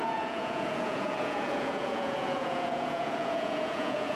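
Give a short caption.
Madrid Metro Line 9 electric train pulling into the platform, its traction motors whining down in pitch as it brakes and holding one steady tone at crawling speed, over the rumble of wheels on rails.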